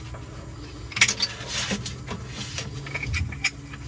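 Handling noise from a nylon tool belt and its quick-release buckle: a sharp click about a second in, then a short rustle and a few lighter clicks.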